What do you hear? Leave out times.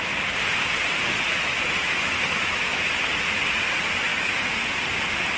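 Steady, even rush of a stream pouring over boulders at the top of a waterfall.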